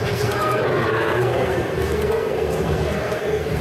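Indistinct voices of people talking in a large room with a wooden floor, with a few light clicks like footsteps.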